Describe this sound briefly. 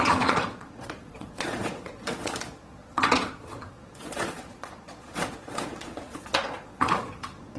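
Walnut halves dropped by hand into a small plastic chopper bowl: irregular light clicks and clatters, with the plastic nut bag rustling.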